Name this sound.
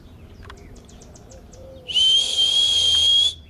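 whistle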